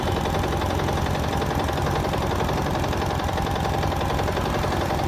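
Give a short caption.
Yanmar L60 single-cylinder air-cooled diesel engine running on test at a lower speed.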